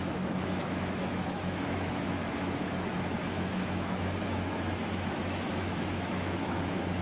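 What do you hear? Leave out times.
Steady low drone of a boat's engine running under way, with a constant rushing noise over it.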